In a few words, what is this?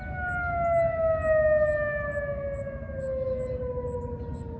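warning siren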